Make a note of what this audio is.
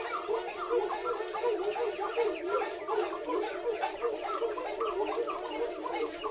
Sound effects > Human sounds and actions
Alien applause Bus
freesound20, cheering, mixed, processed, cheer, FR-AV2, Tascam, XY, experimental, indoor, applaud, Rode, applause, NT5, alien, crowd, solo-crowd